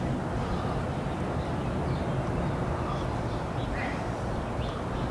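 Steady outdoor background noise with a low hum, and one faint short chirp about four seconds in.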